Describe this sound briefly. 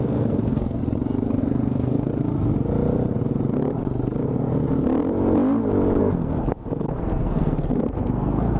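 Enduro dirt bike's engine running under throttle, picked up close by a camera on the handlebars, its pitch rising and falling as the rider works the throttle.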